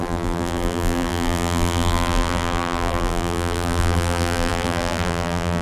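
Busy road traffic: a steady rumble of passing motor vehicles' engines and tyres, swelling slightly about four seconds in.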